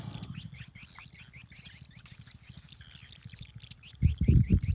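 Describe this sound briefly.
A freshly caught fish flopping and slapping on dry leaves and dirt.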